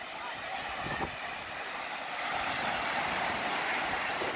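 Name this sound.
surf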